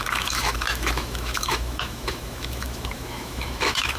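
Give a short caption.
Yogurt and granola being eaten: a wooden spoon clicks and scrapes against a glass bowl, with crunchy chewing of the granola.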